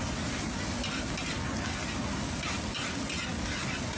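Egg and chopped vegetables sizzling in a large wok, with a metal spatula scraping and striking the pan several times as they are stir-fried.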